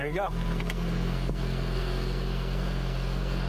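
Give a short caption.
A 2017 VW Golf SportWagen's turbocharged four-cylinder, on a freshly flashed ECU tune, heard from inside the cabin.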